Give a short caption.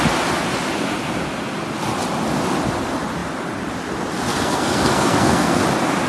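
Ocean surf washing onto a beach.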